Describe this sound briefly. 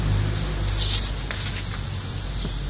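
Light metal clinks and taps at irregular moments as Bajaj CT100 clutch plates, new friction linings alternating with steel spacers, are fitted onto the clutch hub by hand. A steady low hum runs underneath.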